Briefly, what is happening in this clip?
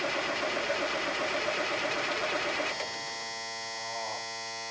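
Starter cranking the M35 deuce-and-a-half's turbocharged diesel engine with the fuel shut off.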